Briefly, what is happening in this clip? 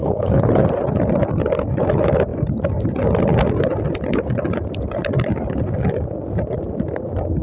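Motorcycle riding through standing water on a flooded road: the engine hums under the hiss and splash of spray thrown up by the tyres, with wind on the microphone.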